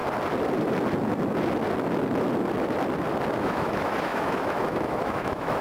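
Strong wind buffeting the camera's microphone: a loud, steady rush of noise.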